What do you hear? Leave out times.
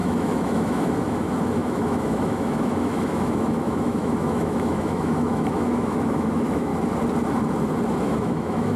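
2001 Mazda MX-5 NB-FL's 1.8-litre four-cylinder engine, fitted with a Jetex Fortex sport exhaust, running steadily at cruising revs, heard from inside the car over tyre and road noise.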